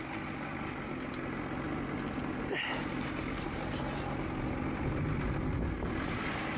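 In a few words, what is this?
outboard motor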